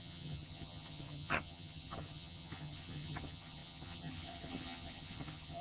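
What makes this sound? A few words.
insect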